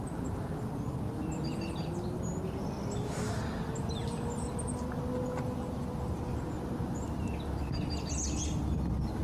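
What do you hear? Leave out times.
Small birds giving scattered high, thin chirps over a low, steady outdoor rumble.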